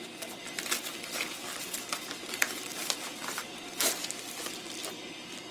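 Paper and plastic packaging rustling and crinkling as hands open a package, with scattered small crackles. Two louder crackles come a little under two and a half seconds in and about three and a half seconds in.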